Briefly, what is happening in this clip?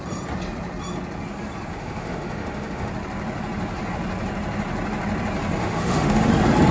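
Front-end loader garbage truck with a McNeilus body.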